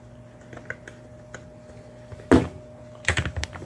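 Small clicks and taps of pliers and metal parts being worked on a chainsaw engine block, with one sharp knock about two and a half seconds in, over a faint steady hum.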